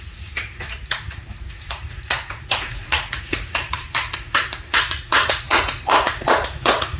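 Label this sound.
tapping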